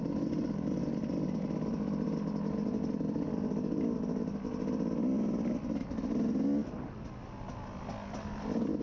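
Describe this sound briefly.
Dirt bike engine being ridden hard along a trail, pulling under throttle and backing off briefly several times before picking up again.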